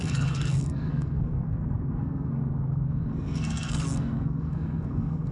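A steady low engine drone runs throughout, with short bursts of a spinning fishing reel working about every two seconds as a hooked fish is played.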